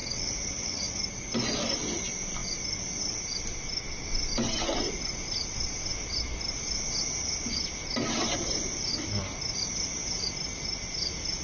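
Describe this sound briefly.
Insects chirring steadily with a fast pulsing trill, with about six short clinks and knocks of a metal ladle against a metal pot and a ceramic bowl as soup is ladled out.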